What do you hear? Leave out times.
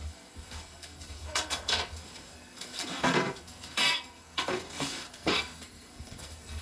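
Pots and pans clattering and cabinet doors knocking as a baby rummages in a low kitchen cabinet: irregular knocks and clinks, a few of them ringing briefly.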